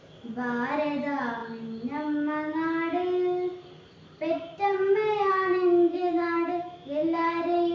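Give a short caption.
A young girl singing solo and unaccompanied, in long held phrases with short breaths between them.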